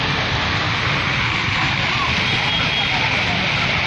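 Steady rushing and splashing of a large fountain's water jets, with faint voices in the background.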